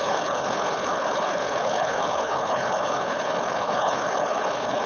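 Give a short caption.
Old Farmall tractor engine idling steadily.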